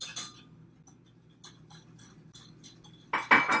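Scattered light clicks and clinks of kitchen utensils against glass mixing bowls, with a louder burst of clatter near the end.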